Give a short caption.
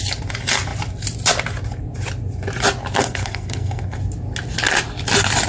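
A trading card pack's wrapper being torn open and crinkled by hand, in irregular crackles and rustles with a few sharper snaps.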